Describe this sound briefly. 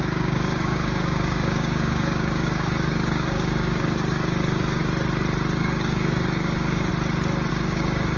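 A small engine running steadily at a constant speed, with a strong low hum and a faint regular pulse.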